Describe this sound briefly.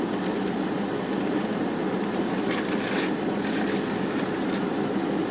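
Steady hum and rush of a parked car's air conditioning, heard from inside the cabin.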